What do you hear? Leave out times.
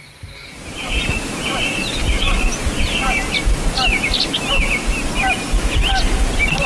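Wild birds calling. First come four evenly spaced chirps against near silence.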